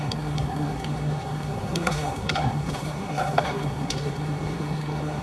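Metal spoon scraping and clinking lightly against a stainless sauté pan as cooked bacon is scooped out, a scattering of small ringing clinks. A steady low hum runs underneath.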